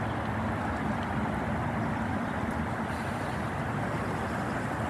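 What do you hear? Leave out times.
Wind buffeting the phone's microphone: a steady low noise with no distinct calls or strikes.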